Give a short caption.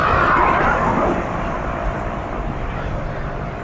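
Road traffic on a multi-lane highway: a steady rumble of engines and tyres.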